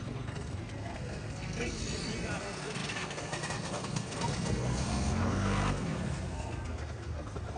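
A motor vehicle engine passing close by, growing louder to a peak about five and a half seconds in and then falling away, over people talking.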